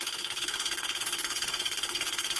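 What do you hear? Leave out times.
Pneumatic Enset engraving handpiece hammering a graver in a fast, even buzz as it cuts a bright line into the metal plate.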